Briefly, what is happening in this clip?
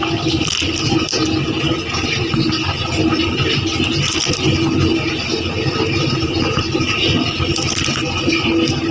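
Pot of turkey broth with cabbage simmering, with a few brief plops and splashes as diced turkey meat is dropped in, over a faint steady hum.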